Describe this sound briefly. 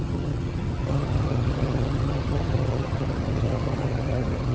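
Steady engine and propeller drone of a small single-engine propeller plane in cruise, heard inside the cabin, with a thin high whine over a deep hum.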